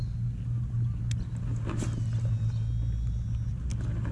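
Steady low rumble, like distant road traffic or wind on the microphone, with a few light clicks and taps from a baitcasting reel being handled, about a second in, at two seconds and near the end.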